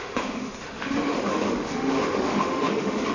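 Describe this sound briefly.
Hard plastic wheels of a child's swing car rolling over a concrete floor.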